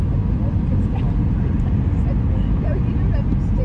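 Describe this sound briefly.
Cabin noise of an Airbus A319 airliner descending: the steady, loud rumble of the jet engines and the air rushing past the fuselage, heard from a window seat over the wing, with a faint steady hum held above it.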